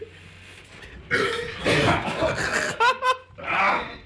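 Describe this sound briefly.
A man belching loudly several times in a row, with some laughter in between.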